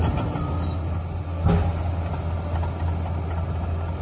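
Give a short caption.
Liebherr PR 746 crawler dozer's diesel engine running steadily under load as it pushes earth with its blade, with the clank and squeal of its steel tracks, growing gradually louder as it nears.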